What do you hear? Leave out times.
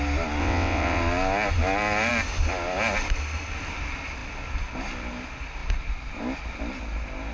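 KTM 300 two-stroke dirt bike engine revving up and down again and again as the bike is ridden, the pitch rising and falling with each twist of the throttle, over a heavy continuous low rumble.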